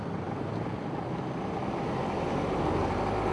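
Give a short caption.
Road traffic.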